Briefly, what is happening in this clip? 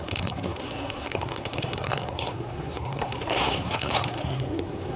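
Thin plastic sheet faintly crinkling and rustling in short bursts with small clicks as it is peeled off a thawed paratha.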